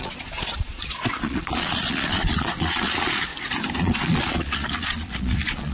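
Irregular rustling, scuffs and light taps from fried puris being handled over an open cardboard box and handed to gray langur monkeys, busiest in the middle.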